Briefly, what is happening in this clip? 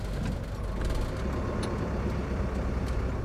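Bus engine and road rumble heard from inside the cab while the bus rolls slowly.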